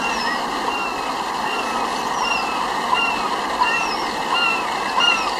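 A flock of birds calling outdoors: short, repeated calls, about two a second, over a faint steady background hiss, growing a little louder near the end.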